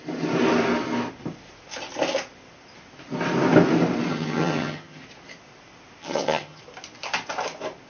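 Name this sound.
stepper motor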